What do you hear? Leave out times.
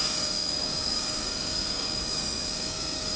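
Radio-controlled model helicopters in flight, their motors and rotors making a steady high-pitched whine.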